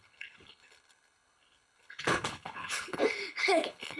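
Duvet and bedclothes rustling, starting with a knock about halfway through, then a boy's short laugh near the end.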